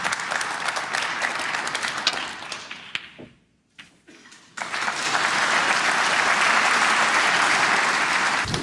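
Snooker audience applauding in two bursts: the first starts abruptly and dies away after about three seconds, then after a short gap a louder, steadier round of applause begins about five seconds in.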